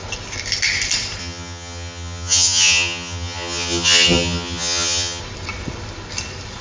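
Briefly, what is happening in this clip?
Stainless steel garlic press handled and squeezed: scattered metal clicks and clinks, some in short clusters.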